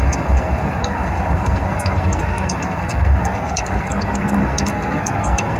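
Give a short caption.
Cat eating beef pâté from a ceramic bowl: irregular small clicks and smacks of chewing and licking, over a steady low rumble in the background.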